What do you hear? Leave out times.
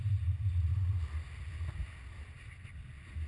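Wind buffeting the microphone of a pole-held action camera in gusts while a snowboard slides and scrapes over snow.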